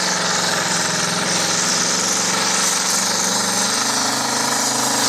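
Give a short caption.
Big engine of a pulling tractor or truck running steadily at a fairly constant pitch.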